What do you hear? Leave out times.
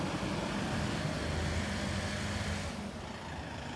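A Citroën delivery van's engine running at low speed as it creeps closer along a cobbled street, with a car following.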